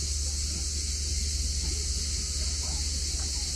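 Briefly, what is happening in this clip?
Cicadas singing in a steady, unbroken high-pitched chorus in the olive and pine trees, with a low steady rumble underneath.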